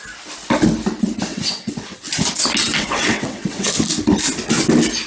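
Kittens play-fighting and chasing: scuffling, paw thuds and scrabbling on a hard floor, then jumping and climbing onto a carpeted cat tree, with a sharp thump about four and a half seconds in.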